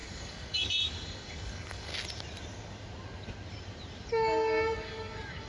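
Locomotive horn sounding once for about a second, about four and a half seconds in, a steady pitched blast that is the loudest thing heard. A brief shrill high-pitched note sounds about a second in, over a steady low background rumble.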